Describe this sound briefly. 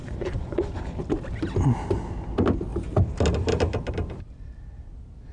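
Irregular hollow knocks and thumps on a small boat's deck as a freshly landed speckled trout and the tackle are handled aboard, some knocks ringing briefly.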